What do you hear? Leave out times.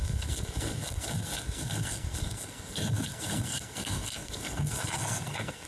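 A knife scraping and tapping on a plastic cutting board as it is worked under the skin of a flathead fillet. Irregular sharp clicks and dull low thuds come throughout.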